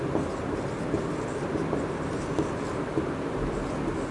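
Marker pen writing on a whiteboard: soft, irregular scratching strokes with small taps of the tip, over a steady low room hum.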